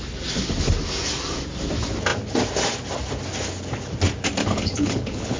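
Soft footsteps and clothing rustle, with scattered light clicks, that cut off suddenly near the end.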